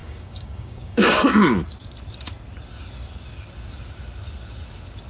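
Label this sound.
throat clearing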